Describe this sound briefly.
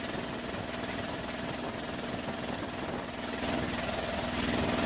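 Engine of a wooden kabang house-boat running steadily under way, a constant hum over the rush of water and wind.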